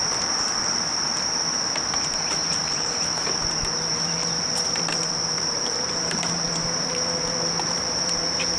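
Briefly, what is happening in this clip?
A steady chorus of insects, one unbroken shrill high-pitched tone, over an even low noise.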